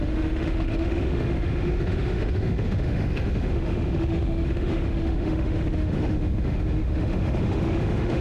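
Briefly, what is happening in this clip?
Honda CBR600RR inline-four engine running at high revs under way, heard from a camera on the bike behind its windscreen, with a steady rush of wind and road noise.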